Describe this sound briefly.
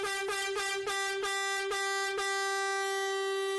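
Shankh (conch shell) blown in the tutari call.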